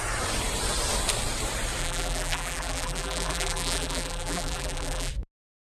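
Steady, even hiss of outdoor background noise picked up by the camera's microphone, with a couple of faint ticks. It cuts off abruptly to silence shortly before the end.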